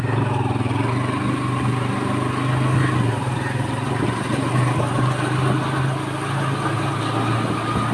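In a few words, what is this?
motorcycle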